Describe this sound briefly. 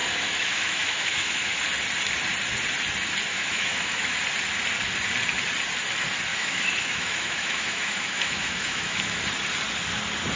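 Steady outdoor background hiss.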